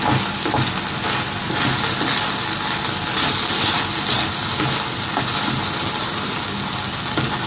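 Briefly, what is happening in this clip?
Nasi goreng (fried rice with diced meats and peppers) sizzling steadily in a frying pan while a wooden spatula stirs and scrapes it, with frequent small clicks of the utensil against the pan.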